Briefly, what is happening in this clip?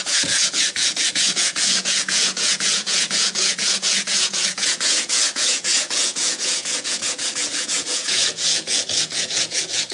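Sandpaper rubbed by hand over cured fiberglass laminate in quick, rhythmic back-and-forth strokes. This is the sanding between layers that knocks down stray glass strands so the next layer of cloth lies flat without air bubbles.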